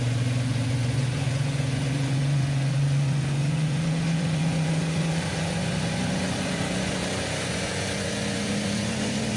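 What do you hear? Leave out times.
Modified pulling tractor's engine working hard under load as it drags a weight sled.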